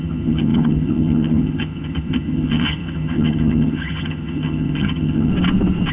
woudsend: marina - the city, the country & me: lifebuoy box
stormy day (force 7-8), contact mic on lifebuoy box
the city, the country & me: june 13, 2013